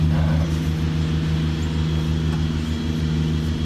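Golf cart's engine running steadily, a low even hum with a regular pulse.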